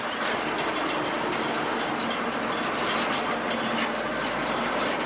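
Recovery tow truck on the move: steady road and wind noise with constant rattling and clanking of loose metal.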